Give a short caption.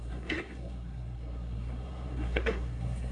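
Sany mini excavator's diesel engine running steadily while its bucket rips through brush and roots, with frequent sharp cracks, snaps and knocks of breaking stems and wood.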